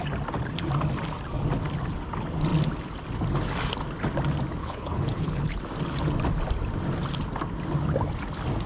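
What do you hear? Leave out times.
Kayak pedal drive being pedalled.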